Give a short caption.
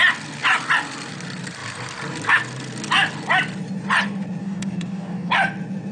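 A small dog barking in quick bouts of several barks at a time, with short pauses between bouts, over the steady low hum of a 1/6 scale radio-control Tiger tank running.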